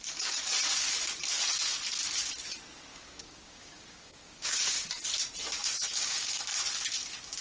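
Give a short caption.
Crackling, crinkling handling noise in irregular spells.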